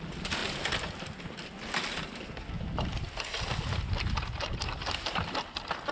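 Plastic mesh netting being pulled and torn off a wooden coop post, giving an irregular run of crackles, snaps and rustles.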